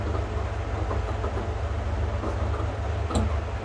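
Large tailor's shears cutting through cloth in a series of snips, with one sharper blade click about three seconds in, over a steady low hum.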